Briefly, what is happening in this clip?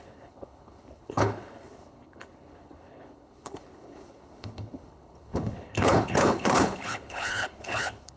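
Cordless power driver with a socket running in short bursts as it undoes the 14 mm and 12 mm bolts holding a Honda GL1100 front brake caliper to its bracket.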